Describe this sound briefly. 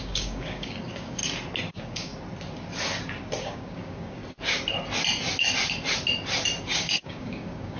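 Someone eating from a ceramic bowl: chopsticks clicking against the bowl again and again, between slurping and chewing noises.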